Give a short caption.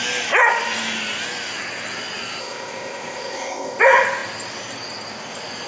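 Axi 2208/26 brushless motor and GWS 9x5 propeller of a small electric RC profile plane hovering, its whine rising and falling as the throttle is worked.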